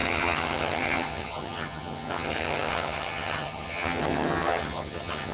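Small waves washing and lapping on a sandy beach, swelling and easing every couple of seconds, with a brief rumble of wind on the microphone near the end.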